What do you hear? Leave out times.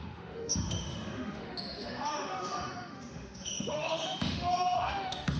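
Indoor volleyball play: the ball struck by hands again and again in serves, passes and spikes, with players and onlookers calling out, all echoing in a large gymnasium.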